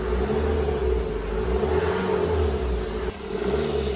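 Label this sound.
car engine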